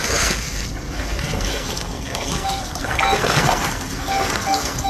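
Waders sloshing through a shallow stream while a metal detector sweeps the water. About halfway through, the detector starts giving short, steady-pitched beeps, coming more often near the end as it picks up a metal target.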